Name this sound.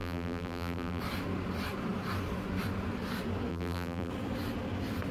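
grooming brush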